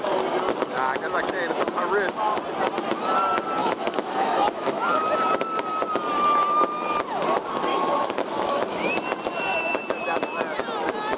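Fireworks going off one after another: many sharp cracks and pops in rapid succession, with people's voices carrying on over them.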